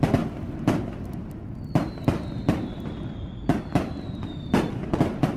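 Over a dozen sharp bangs and crackling pops at uneven intervals, with a thin high whistle sliding slowly down in pitch from about one and a half seconds in to about four and a half seconds in.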